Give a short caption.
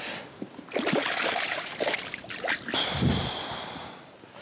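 Water splashing and trickling in several short bouts as hands work at the surface to unhook a caught fish.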